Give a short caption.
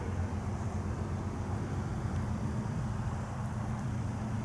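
Approaching diesel locomotive running, a steady low engine rumble with a spread of rolling noise.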